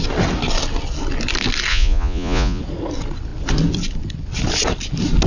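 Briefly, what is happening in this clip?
Dry bamboo leaves and stems crackling and rustling.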